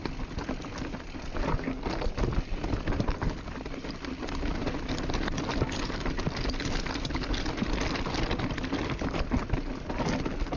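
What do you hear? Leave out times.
Mountain bike riding down a rough trail: a constant rumble and rattle of tyres and bike over dirt and rock, broken by many sharp knocks from bumps.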